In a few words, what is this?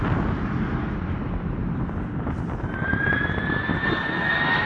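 jet airliner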